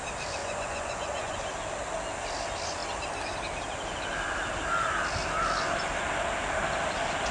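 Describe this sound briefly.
An approaching ALCo WDG3A diesel locomotive, a steady drone with a held tone that grows slowly louder as it nears. Birds call briefly over it a few times.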